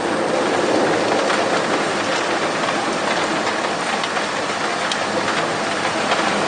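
Steady rain falling, with many separate drops striking a hard surface close by as short sharp ticks.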